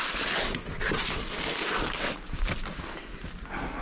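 Rustling and scuffing from climbers moving about on rock with their clothing and gear, coming in a few noisy swells with short scrapes between.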